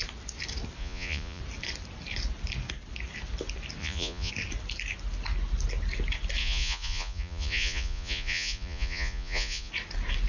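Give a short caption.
A cat crunching and chewing a hard, stick-shaped treat held in its paws, close to the microphone: a quick, irregular run of crisp crunches and bites.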